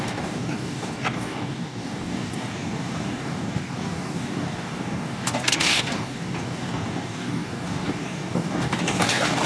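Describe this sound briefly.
A vehicle creeping along a rough, overgrown dirt track, heard from inside the cab, with a steady engine and road rumble and a few knocks.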